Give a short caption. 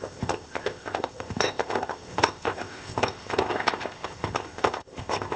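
Ratchet wrench clicking in quick runs of rapid ticks as a door-hinge bolt is backed out.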